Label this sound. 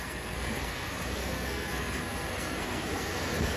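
tram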